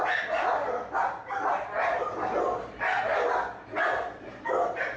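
Dogs in shelter kennels barking repeatedly, about two barks a second.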